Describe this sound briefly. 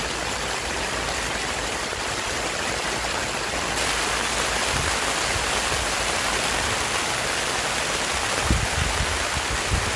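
Heavy rain falling on tent and gazebo fabric, a steady hiss, with a few brief low thumps.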